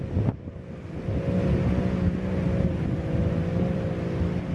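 Jet ski engine running steadily, a droning hum with a slight waver in pitch that sets in about half a second in. Wind buffets the microphone at the start, with surf underneath.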